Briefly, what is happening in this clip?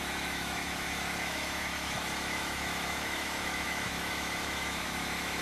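Ryobi RYi1000 inverter generator's small engine running steadily under light load.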